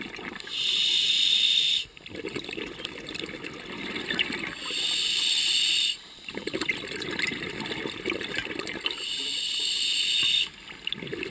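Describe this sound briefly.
Scuba diver breathing through an open-circuit regulator underwater.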